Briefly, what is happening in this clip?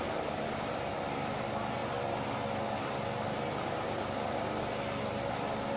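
Small engine of a walk-behind laser screed running steadily under load as the machine screeds wet concrete.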